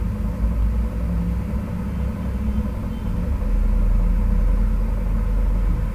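A steady low rumble with a faint hum over it, growing somewhat louder about three and a half seconds in.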